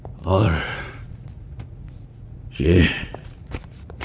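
An elderly man's voice saying two short words a couple of seconds apart, with faint clicks in the pauses between them.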